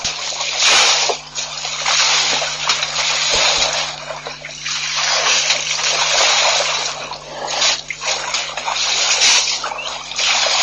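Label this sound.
elephant splashing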